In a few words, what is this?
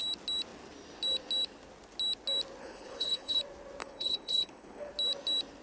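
drone controller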